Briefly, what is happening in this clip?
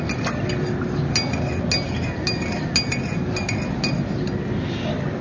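Metal teaspoon stirring coffee in a ceramic mug and clinking against the sides.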